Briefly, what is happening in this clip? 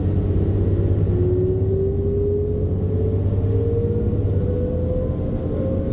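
Interior sound of a 2008 New Flyer C40LFR natural-gas transit bus: the engine idles with a low hum.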